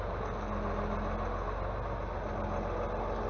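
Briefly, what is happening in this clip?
Atlas 1602 wheeled excavator's diesel engine running steadily as the machine drives and pushes snow with its front blade.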